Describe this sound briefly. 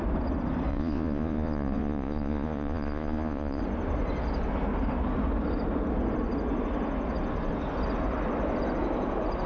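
Jet airliner engines running with a steady deep rumble and roar.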